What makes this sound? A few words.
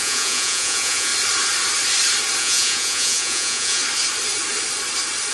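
sandblaster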